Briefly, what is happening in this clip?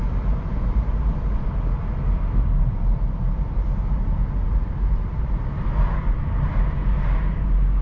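A moving car's road and engine noise: a steady low rumble.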